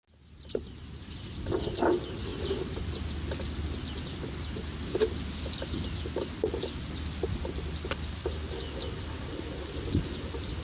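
A foraging flock of bearded reedlings giving many short, high calls over a low rumble, with a sharp click midway and a few low knocks near the end.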